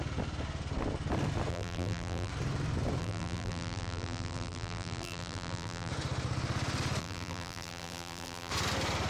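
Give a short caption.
Small motorcycle engine running steadily while riding along.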